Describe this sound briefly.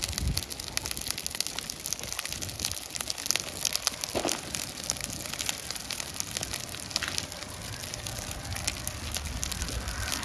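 Large open fire crackling and popping steadily, many small sharp cracks over a low rumble.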